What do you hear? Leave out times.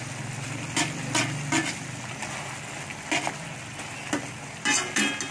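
Squid rings frying in a wok of turmeric gravy, a steady sizzle.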